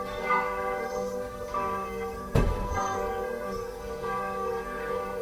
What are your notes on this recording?
Just as we arrived in our place at Antibes, all the bells in the locale started to ring. It was just after four, a Saturday afternoon. I was unpacking my stuff, and Mark's boys were doing the same downstairs. I set up the EDIROL R-09 beside an open window, so as to capture a little snippet of the lovely bells. You can just about hear us talking in the background, my suitcase zip, and the swifts (or perhaps swallows, I'm not sure?) circling in the air after the bells have stopped ringing and the sound has completely died away.